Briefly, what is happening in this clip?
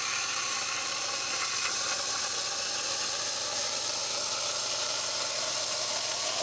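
Hypertherm air plasma torch cutting steel plate.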